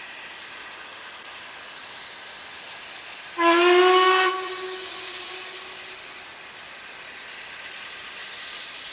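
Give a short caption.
A steam locomotive at some distance.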